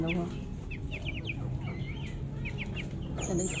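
Young, half-grown chickens peeping with many short, falling high chirps, and with a few lower, drawn-out calls at the start and again near the end. A thin, high, steady tone starts near the end.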